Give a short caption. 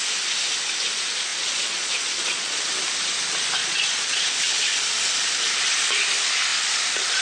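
Pad thai frying and being stirred in a hot pan: a steady, loud sizzle with a few light clicks now and then.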